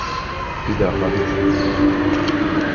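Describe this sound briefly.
Street traffic noise: a steady low rumble.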